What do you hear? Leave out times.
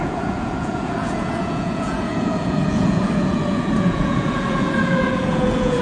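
Madrid Metro Serie 3400 train arriving out of the tunnel and slowing into the station: a steady rumble with several electric whines falling in pitch as it brakes.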